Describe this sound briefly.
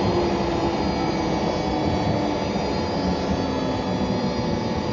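Baltimore Metro SubwayLink railcar heard from inside the car: the steady rumble of the running train, with a motor whine falling steadily in pitch as the train slows into a station.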